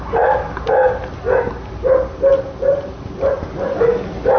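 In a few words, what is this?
dog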